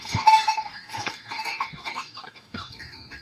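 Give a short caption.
A herd of goats moving over a stone-paved track: goat bells clinking at fixed pitches, goats bleating, and many sharp clicks of hooves and footsteps on the stones.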